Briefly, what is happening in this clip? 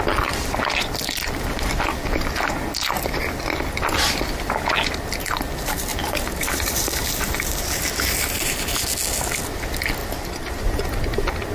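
Close-miked chewing of soft, creamy mille crêpe cake.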